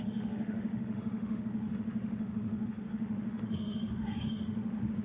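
A steady low machine hum, as of a motor or engine running, with a sharp click just after the start.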